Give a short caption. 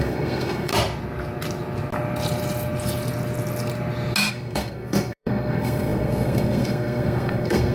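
Metal spoon stirring in a stainless steel pot, knocking against it about a dozen times with sharp clinks, over the steady hum of an electric glass cooktop.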